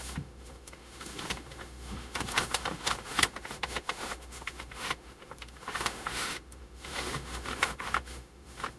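Brown paper shopping bag rustling and crinkling in irregular bursts as it is handled and pressed into a corner.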